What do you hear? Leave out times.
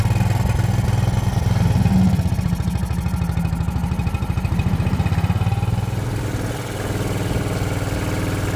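A small fishing boat's engine running with a steady, fast-pulsing low rumble.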